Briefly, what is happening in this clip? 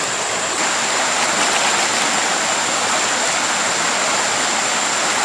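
River water running steadily.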